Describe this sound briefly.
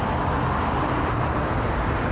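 Diesel engine and tyres of a MAN city bus approaching and pulling in to the stop, the steady rumble growing louder, with cars driving past close by.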